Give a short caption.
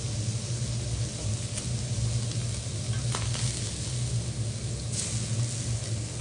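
Shrimp, abalone and scallops sizzling on a hot teppanyaki steel griddle, with light ticks and scrapes of a metal spatula, knife and fork on the plate.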